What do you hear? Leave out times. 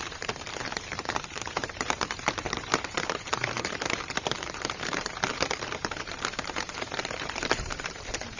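Steady rain falling, a dense patter of drops on the pond water and the ground.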